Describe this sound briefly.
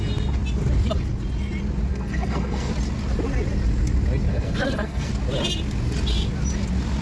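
Steady low rumble of a Mitsubishi car's engine and tyres heard from inside the cabin while driving through slow city traffic, with snatches of voices over it.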